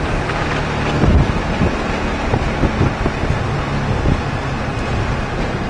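Audi RS 4's 4.2-litre V8 engine running hard at track speed, heard from inside the cabin under heavy wind and road noise, with a couple of brief knocks about a second in.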